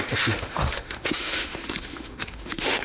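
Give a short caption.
Handling of fishing tackle and soft-plastic worm packs: irregular rustling and light clicking as plastic packets and lures are rummaged through.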